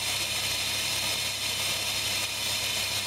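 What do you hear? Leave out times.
Helicopter turbine engine and main rotor running at a steady cruise, heard from inside the cabin as a loud, even drone with constant low hum and a steady high whine.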